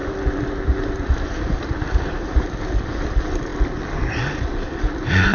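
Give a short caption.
Mountain bike in motion heard from the ride camera: steady tyre rumble and wind on the microphone.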